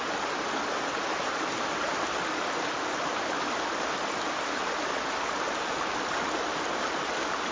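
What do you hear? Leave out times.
Gentle river stream flowing: a steady, even rush of running water.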